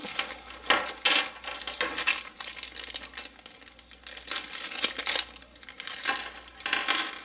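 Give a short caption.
Small plastic parts bags crinkling as they are opened by hand, with small hard hardware pieces clicking as they drop onto a wooden tabletop.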